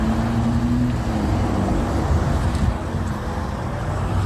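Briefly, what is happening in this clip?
Road traffic.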